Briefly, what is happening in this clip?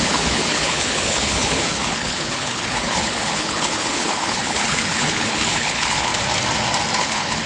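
O-gauge model electric trains running on three-rail tubular track: a steady whirring rumble of motors and metal wheels on rail, unchanging in level.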